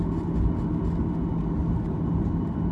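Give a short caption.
Cabin noise inside a Boeing 737-900 taxiing on the ground.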